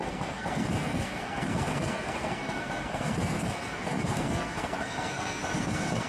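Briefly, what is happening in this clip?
A TransPennine Express Class 802 train rolls slowly past.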